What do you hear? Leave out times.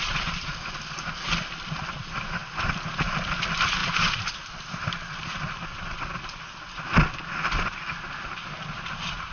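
Mountain bike ridden fast down a dirt forest trail: tyre and trail noise with wind rushing over the microphone.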